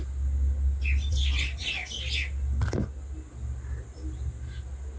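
Birds chirping, a quick run of high calls about a second in, then a single sharp knock near the middle, over a steady low hum.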